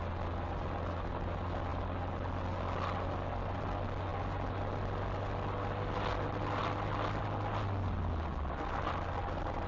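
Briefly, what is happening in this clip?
Engine and road noise of a moving car heard from inside the cabin through a dashcam's microphone: a loud, steady low drone with a faint constant whine above it and occasional light knocks.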